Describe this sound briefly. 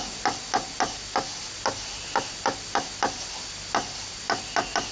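Pen tip clicking against a writing board as words are written by hand: about twenty sharp, short taps at an uneven pace, one for each stroke.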